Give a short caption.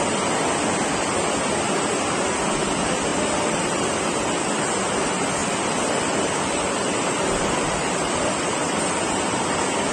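Steady rushing hiss of a large indoor hall's background noise, level and unchanging, with no distinct knocks or shouts standing out.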